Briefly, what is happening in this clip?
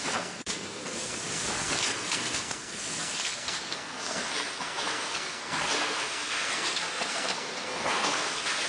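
Automatic tray and tub filling and packaging line running: a steady hiss with a dense clatter of clicks and knocks from its sealing, lidding and conveyor mechanisms.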